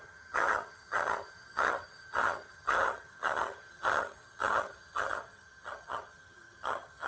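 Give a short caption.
Steam-locomotive chuffing from the sound decoder of an HO-scale brass Southern Pacific AC-12 cab-forward model, played through its small onboard speaker.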